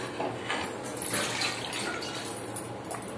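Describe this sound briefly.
Steel ladle stirring a thin besan-and-buttermilk kadhi mixture in a steel kadai, scraping and clinking against the pan.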